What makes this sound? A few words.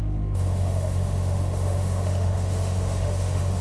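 boat engine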